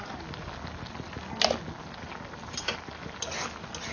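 Eating sounds during a fish curry mukbang: a handful of short, sharp clicks and scrapes from handling and eating the food over a plate. A faint steady hiss runs underneath.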